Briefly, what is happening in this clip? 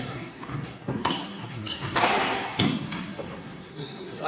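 Squash rally: the ball struck by rackets and hitting the court walls in a run of sharp impacts, with players' shoes squeaking on the wooden floor.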